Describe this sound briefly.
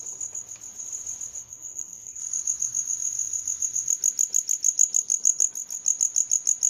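Field cricket chirping: a continuous high-pitched trill of rapid pulses, its loudness swelling and fading as it goes.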